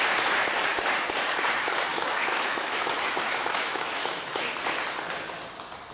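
A room full of people applauding with steady hand clapping, dying away over the last couple of seconds.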